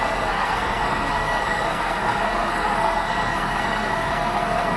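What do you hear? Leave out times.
Sawmill band saw running steadily and cutting lengthwise through a large meranti log on a rail-mounted log carriage, with a constant whine over the cutting noise.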